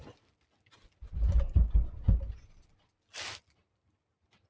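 A Joseph Joseph stainless-steel compactor bin being set down on the floor: a low rumble and two thumps about half a second apart, then a short rustle about a second later.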